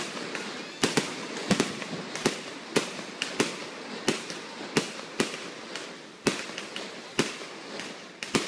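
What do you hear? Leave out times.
Fireworks display.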